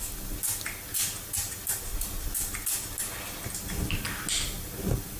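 Cooking spray oil bottle being pumped over a lined baking dish: about eight short hissing sprays, roughly three a second, then one more a little later. A few soft knocks follow near the end.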